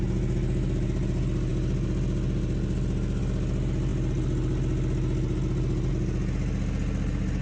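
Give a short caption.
2015 Yamaha R1M's crossplane inline-four engine idling steadily.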